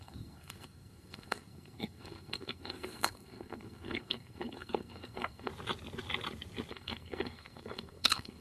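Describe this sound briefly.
Close-up chewing of a mouthful of curry burrito in a tortilla wrap: irregular wet mouth clicks and soft crunches.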